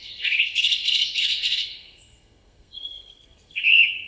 Sound effects > Animals
Beautiful birdsong 3
ambience, background, birds, birdsong, calm, environmental, European-forest, field-recording, forest, natural, nature, outdoor, peaceful, Poland, rural, singing, soundscape